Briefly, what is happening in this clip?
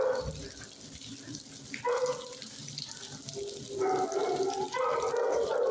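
Dogs barking and howling in a shelter kennel room, with irregular echoing bursts over a steady hiss.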